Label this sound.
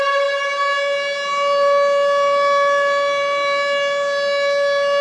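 siren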